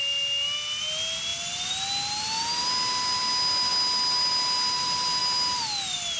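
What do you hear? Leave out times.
Electric ducted fan, a 64 mm unit with a five-blade rotor driven by a GoolRC 2948 4800 kV brushless inrunner on a 4S battery, run up to full throttle.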